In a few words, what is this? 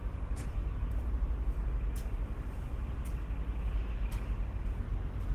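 footsteps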